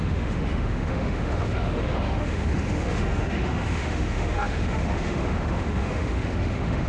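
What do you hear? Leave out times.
Steady low rumble of an outrigger boat's engine running, with wind on the microphone and scattered distant voices.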